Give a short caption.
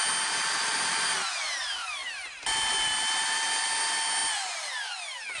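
Bosch electric drill boring into a van's thin sheet-metal roof rib. It runs in three short bursts, and each ends with the motor's whine falling away as the trigger is released and it winds down.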